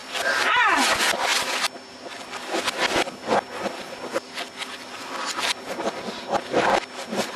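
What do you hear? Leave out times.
Computer keyboard keys clattering in irregular clicks, played backwards.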